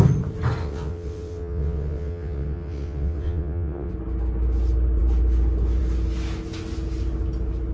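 Inside a Dover hydraulic elevator car: a heavy clunk of the car's mechanism, a smaller knock just after it, then a low rumble of the car travelling that swells and eases over a few seconds, over a steady hum.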